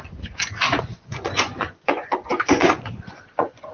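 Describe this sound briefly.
Kitchen clatter: dishes and utensils clinking and knocking in a run of short, separate bursts.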